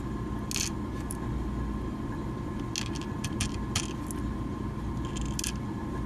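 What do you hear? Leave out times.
Small metal lock parts of a gutted Medeco lock (the steel plug and its pins) clicking and tapping as they are handled and set down in a parts tray.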